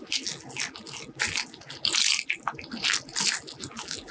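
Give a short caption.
Silicone spatula stirring flour in a glass bowl, mixing the liquid into a shaggy bun dough, with irregular scratchy, crunchy strokes.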